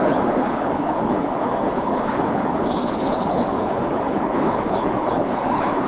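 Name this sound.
water and birds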